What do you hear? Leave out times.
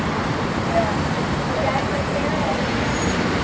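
Steady outdoor city background noise, a constant rumble like road traffic, with faint voices of people in the background.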